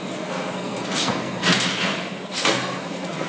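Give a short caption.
Semi-automatic box stitching machine running: a steady motor hum under runs of sharp clacks as the stitching head drives wire stitches into corrugated cardboard, coming in bursts with short pauses between them.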